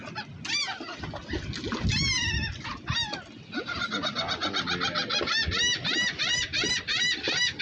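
Seabirds calling: a few high, arching cries, then a fast even run of them at about three a second through the second half.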